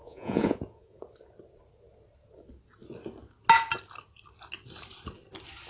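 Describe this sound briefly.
Close-up eating sounds.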